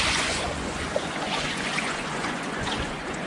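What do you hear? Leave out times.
Small waves lapping at the loch shore.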